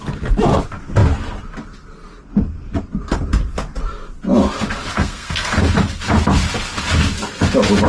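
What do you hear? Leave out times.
Hard plastic of a composting toilet clunking a few times as it is opened and handled.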